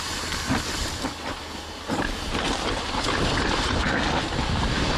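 Mountain bike, a Santa Cruz Nomad, riding down a rough trail: tyre rumble on dirt with steady clattering and rattling of chain and frame, and wind on the microphone. It grows louder and busier about two seconds in.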